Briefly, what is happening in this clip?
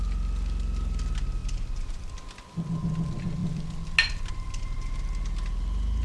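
Metal spoon stirring a thick flour-and-water paste in a glass tumbler: faint scattered clicks and scrapes.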